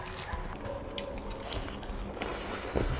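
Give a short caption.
Close-miked eating: chewing and small crunches of fried food, with fingers squishing and mixing rice on steel plates.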